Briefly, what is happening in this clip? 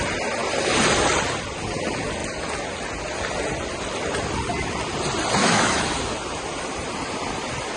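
Small sea waves washing and lapping in shallow water, with wind rumbling on the microphone.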